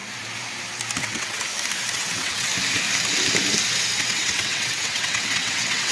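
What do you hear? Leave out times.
Model Southern Pacific 4449 Daylight steam passenger train running past close by.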